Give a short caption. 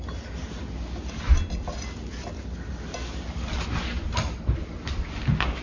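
A handful of light, separate clinks and knocks of graduated cylinders and a plastic-straw salinometer being handled on a glass tabletop, with a low handling rumble between them.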